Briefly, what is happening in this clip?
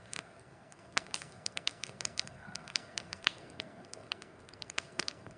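Wood fire crackling.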